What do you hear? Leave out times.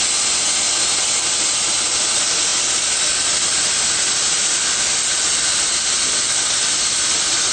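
MIG welding arc on a robotic welder running .045 in 70C-6LS metal-core wire at about 262 A and 26.2 V with a 25° pull (drag) angle.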